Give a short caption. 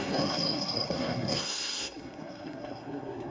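Gettysburg & Northern freight train rolling past with steady wheel and rail noise and a long squeal that slowly drops in pitch.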